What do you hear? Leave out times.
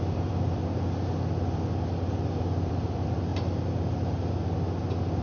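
Steady humming drone of the gym's ventilation units.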